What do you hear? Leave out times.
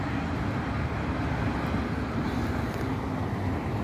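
Steady city street traffic: cars and other motor vehicles passing on the road alongside.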